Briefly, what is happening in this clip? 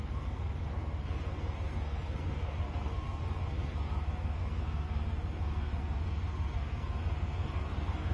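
The 480 hp PACCAR MX-13 straight-six diesel of a 2017 DAF CF480 tractor unit idling steadily, heard from inside the cab as an even low drone.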